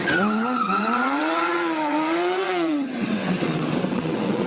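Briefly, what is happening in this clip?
Sport motorcycle engine revving up and down again and again as a stunt rider works the throttle.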